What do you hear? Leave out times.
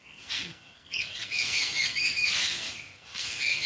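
Small birds chirping.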